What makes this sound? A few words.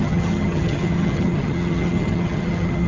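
room tone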